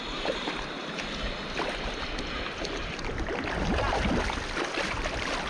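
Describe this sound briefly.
Rushing mountain-river water with wind on the microphone, with a steady noisy wash and small splashes.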